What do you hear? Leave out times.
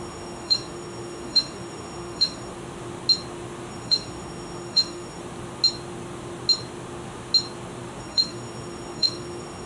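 Bully Dog GT handheld tuner beeping at each button press.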